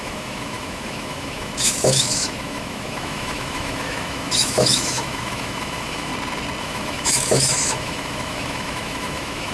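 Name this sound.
servo motor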